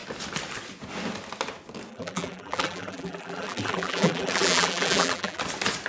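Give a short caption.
Brown kraft packing paper being pulled off and crumpled by hand: loud, crackling rustles in quick successive bursts.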